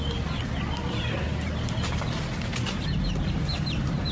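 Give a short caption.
Chickens clucking.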